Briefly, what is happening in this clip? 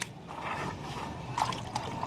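Water splashing in a tub as a hand plunges in and churns murky water.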